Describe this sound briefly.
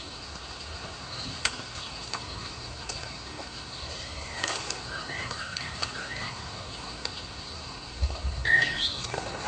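Rural outdoor ambience: a steady high-pitched insect drone with scattered bird chirps, and a few brief rustles and knocks of handling.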